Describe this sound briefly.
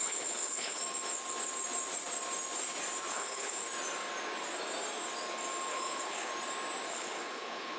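16-car N700 series Shinkansen train rolling slowly alongside the platform.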